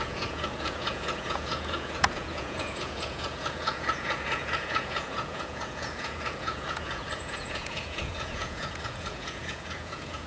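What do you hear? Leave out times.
Diesel locomotive of a passenger express train approaching slowly.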